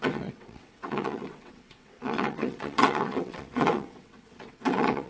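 Water pump pliers tightening a fitting inside a combi boiler, giving a series of about seven short creaks, each under half a second, as the fitting is turned.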